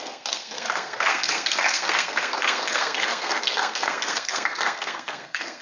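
A small audience applauding: a few scattered claps that build within a second into steady clapping, then die away near the end.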